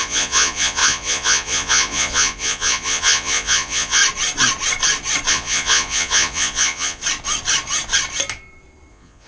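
Hand hacksaw cutting through soft aluminium sheet in rapid, even back-and-forth strokes. The sawing stops abruptly about eight and a half seconds in.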